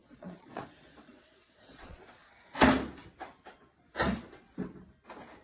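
Sharp knocks in a room: a few light ones, then two loud ones about a second and a half apart in the middle, like something being set down or a door or cupboard being closed.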